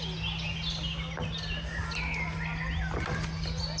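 Small birds chirping, with a couple of sharp clicks about one and a half seconds in and about three seconds in, over a steady low hum.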